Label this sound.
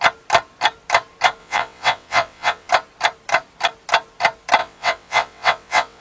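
clock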